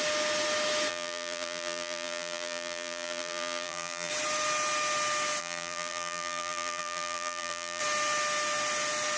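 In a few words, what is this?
power tool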